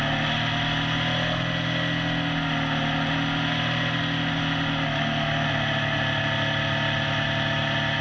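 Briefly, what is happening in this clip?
Motorcycle engine running under way, its pitch rising and falling with the throttle.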